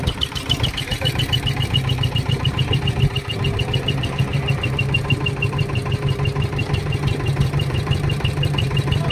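Fishing boat's engine idling steadily, with a fast, even, high ticking about five times a second over its low hum.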